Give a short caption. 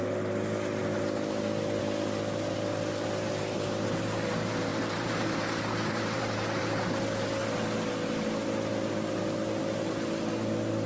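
Motorized canoe's engine running steadily over the hiss of water and air.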